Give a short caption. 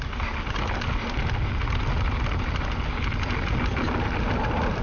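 Wind buffeting the microphone and mountain bike tyres rolling over a dirt trail, with short rattles and knocks from the bike over bumps.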